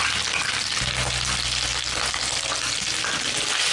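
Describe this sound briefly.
Boiled, mashed potatoes frying in hot oil with cumin seeds in a kadhai, a steady sizzle full of small crackles as they are stirred and turned with a wooden spatula.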